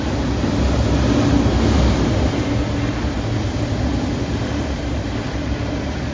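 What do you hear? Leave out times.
Sand train of covered hopper cars rolling past.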